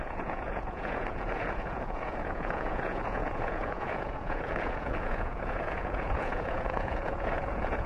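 Wind rushing over the microphone while riding an electric bike at speed, with a faint steady motor whine underneath. Near the end the wind noise drops and the whine stands out more clearly.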